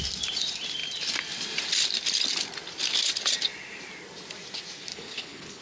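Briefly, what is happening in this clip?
Scattered clicks, knocks and rustling from food being handled on a wooden chopping board.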